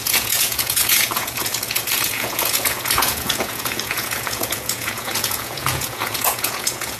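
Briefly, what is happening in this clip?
Egg sizzling and crackling on the hot metal soleplate of an upturned clothes iron.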